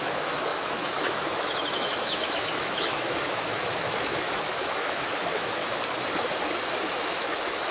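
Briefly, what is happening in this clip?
A river stream rushing steadily.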